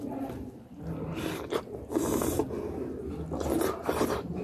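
Close-miked eating sounds: a whole fried fish pulled apart by hand and chewed, in several short bursts of mouth noise with quiet gaps between.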